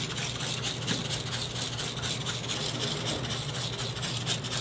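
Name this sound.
spray bottle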